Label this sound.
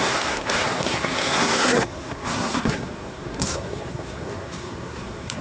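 cardboard box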